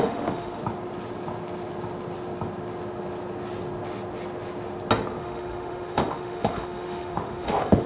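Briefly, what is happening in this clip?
A spatula scraping and stirring rice around a non-stick wok, with a light sizzle and a steady hum from the induction cooker underneath.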